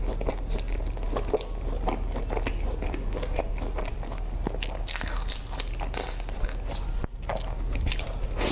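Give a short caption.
Close-miked eating: a crumbly cream-filled pastry bun being bitten and chewed, with many short crunches and crackles over a low steady hum.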